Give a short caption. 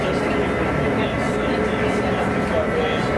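Steady roar of a glassblowing furnace's gas burner, running evenly throughout, with people talking under it.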